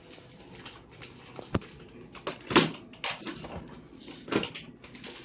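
Handling noise from a water-filled plastic fish bag: irregular rustling and crinkling with a few sharp knocks, the loudest about two and a half seconds in.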